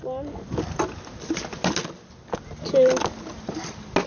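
A child's voice talking quietly in short bits, with a few sharp taps and knocks from a plastic water bottle being handled and tossed for a bottle flip.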